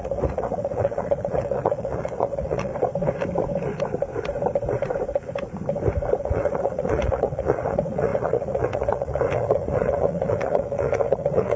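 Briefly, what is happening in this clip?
Underwater sound.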